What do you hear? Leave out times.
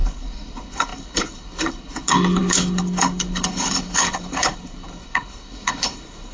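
Scattered, irregular metallic clicks and taps of hand tools and metal parts being handled while the EGR valve on a VW T4 1.9 TD diesel is refitted.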